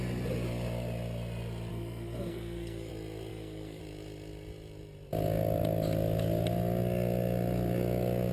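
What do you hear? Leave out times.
Small ATV (quad bike) engines running.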